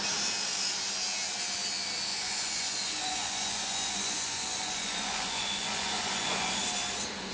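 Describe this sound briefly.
Construction-site power tool running, a high whine that rises and falls in pitch over a steady noisy din.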